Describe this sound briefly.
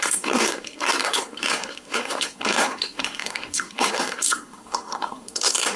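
Close-up chewing of a shine muscat grape tanghulu: the hard candy-sugar shell crackles and crunches between the teeth in quick clicks.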